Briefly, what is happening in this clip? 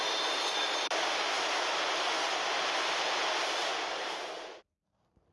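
Steady, loud din of a crisp-packing line: a bagging machine filling and sealing packets and the conveyor carrying them.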